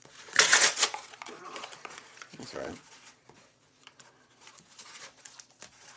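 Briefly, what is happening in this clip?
A corrugated cardboard box being ripped open by hand: a series of tearing rips with crinkling between them.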